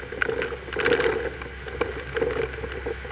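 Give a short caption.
Hurricane wind and driving rain.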